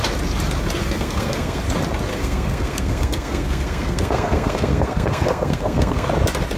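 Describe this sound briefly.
Steady, rain-like hiss of water spray hitting the sea along the boat's side, with wind buffeting the microphone and scattered sharp knocks and clicks.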